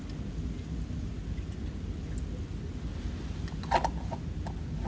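Sterile water poured faintly from a small plastic cup into a container on a sterile field, with a single sharp clack about three and a half seconds in and a few lighter taps after it.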